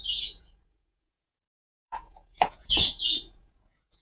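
A small bird chirping: three short high chirps, one near the start and two in quick succession about three seconds in, with a couple of sharp clicks just before the pair.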